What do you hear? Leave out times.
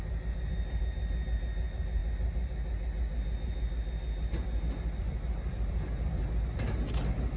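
Diesel train rumble as a locomotive-hauled train runs through the station.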